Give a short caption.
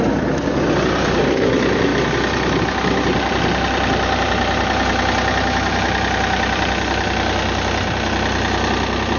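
The John Deere 3245C mower's Yanmar 3TNV84-T three-cylinder turbo diesel runs steadily at working speed.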